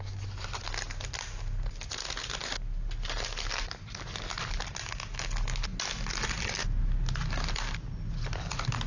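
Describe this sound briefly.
Plastic packing bags crinkling and rustling as scrunchies are put into them and the bags handled, in uneven stretches with short pauses.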